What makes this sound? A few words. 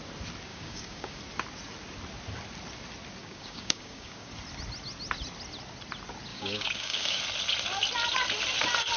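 frying food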